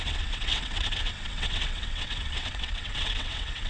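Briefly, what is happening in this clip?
Honda Africa Twin DCT's parallel-twin engine running at steady road speed, about 90 km/h, under loud wind rush on the microphone.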